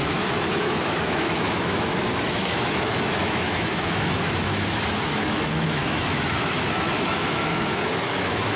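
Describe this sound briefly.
Engines of many demolition derby cars running and revving at once, a steady loud din inside an indoor arena.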